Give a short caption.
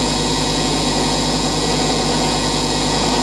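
Bench grinder with a white grinding wheel running steadily: an even motor hum with a constant hiss over it, while a twist drill bit is sharpened on the wheel.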